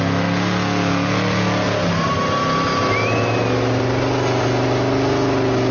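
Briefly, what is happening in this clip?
Off-road truck's engine revving hard under load as it churns through a muddy water pit and up a steep bank.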